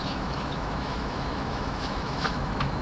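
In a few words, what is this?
pouring water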